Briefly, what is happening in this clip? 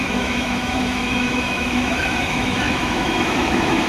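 Container wagons of an intermodal freight train rolling past: a steady rumble of wheels on the rails.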